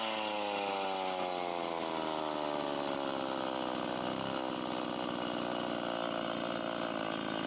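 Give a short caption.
Two-stroke petrol cut-off saw cutting through a prestressed spun-concrete pile. The engine runs at a steady high pitch.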